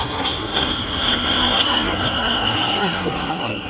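Jet airplane flying overhead: a steady rush of engine noise with a high whine that slowly falls in pitch as it passes, cutting off suddenly at the end.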